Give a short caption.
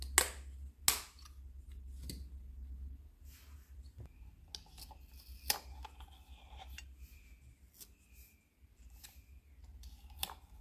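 Sharp plastic clicks and snaps.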